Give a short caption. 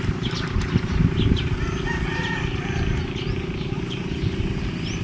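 A rooster crowing faintly in the distance over a steady low rumble.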